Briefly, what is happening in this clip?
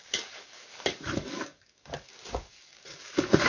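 Hands rummaging through a drawer of small items: plastic bags and wrappers crinkling and rustling, with light clicks and knocks of small objects, in fits and starts with short pauses.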